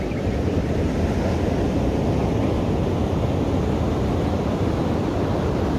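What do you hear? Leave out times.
Ocean surf breaking and washing up a beach.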